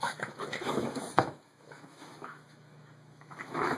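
English bulldog puppy scuffling and rooting around on pillows and carpet: bursts of rustling, with a sharp knock about one and a half seconds in and another burst of rustling near the end.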